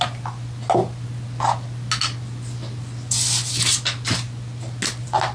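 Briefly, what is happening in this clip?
Scattered light clicks and taps from small objects being handled on a work table.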